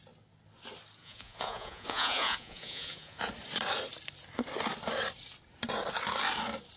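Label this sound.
scraping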